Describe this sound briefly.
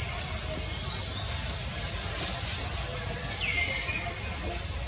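Steady high-pitched drone of forest insects.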